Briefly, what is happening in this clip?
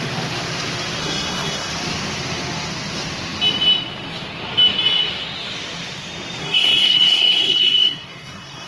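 Steady street traffic noise with vehicle horns honking: two short toots.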